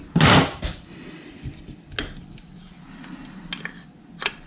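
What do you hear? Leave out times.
Small metal carburetor parts and a screwdriver clicking and tapping now and then as a Solex PICT28 carburetor is reassembled by hand.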